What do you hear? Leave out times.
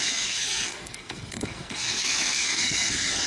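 Spinning reel being cranked on a feeder rod, its gears giving a high wavering whine as line is wound in after a bite.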